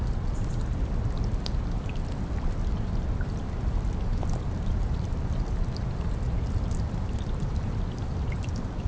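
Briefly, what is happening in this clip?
Steady heavy rain: an even rush of noise with scattered sharp drops ticking through it.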